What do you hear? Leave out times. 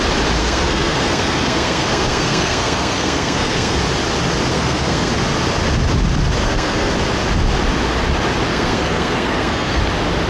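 Wind blowing in a steady rush.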